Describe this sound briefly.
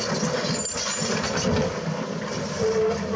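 Komatsu PC200-6 hydraulic excavator working, its diesel engine running under load with a whine that comes and goes, while the bucket scrapes and clatters through broken concrete and rock.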